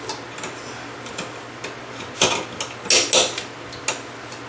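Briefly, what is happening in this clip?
Scattered clicks and knocks of Delta 1300/1400-series shower valve parts being handled and pushed into place by hand.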